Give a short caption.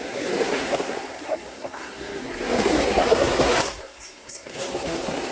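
Sea waves washing onto the shore.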